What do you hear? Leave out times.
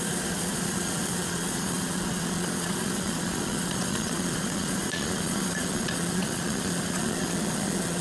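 Steady hum of basement machinery with a low drone. Over it come scattered metallic clicks and knocks as a fire alarm pull station is opened and worked with a screwdriver. The alarm itself is not yet sounding.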